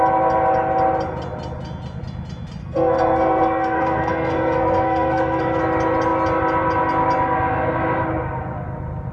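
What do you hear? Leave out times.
Locomotive air horn of a CSX coal train sounding two long blasts, each several notes at once.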